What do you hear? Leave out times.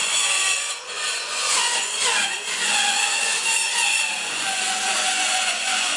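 Performax 4-1/2-inch compact circular saw, a 5.8-amp corded electric saw, cutting through old plywood flooring, its motor pitch sagging and recovering as the blade loads.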